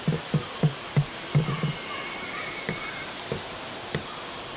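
An animal giving a run of short, low calls, about three to four a second, slowing and stopping about one and a half seconds in. A few single clicks follow, with a faint high thin tone in the middle.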